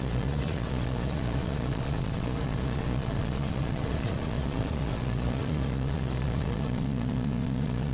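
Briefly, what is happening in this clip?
Semi-truck's diesel engine running at low speed, heard from inside the cab, with a few faint clicks.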